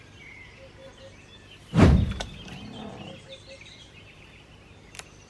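A large soft-plastic catfish lure hits the river with one loud, heavy splash about two seconds in. Around it, birds chirp faintly and a low three-note call repeats several times.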